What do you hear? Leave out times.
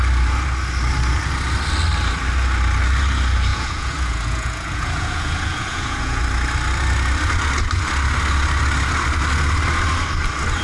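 Go-kart engines running on an indoor track, the engine pitch rising and falling as the kart speeds up and slows for the corners, over a heavy low rumble.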